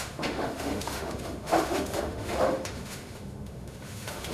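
A macaque handling and picking at a paper-wrapped cardboard forage tube: irregular crinkling and crackling of paper and cardboard, with a few sharper crackles, over a low room hum.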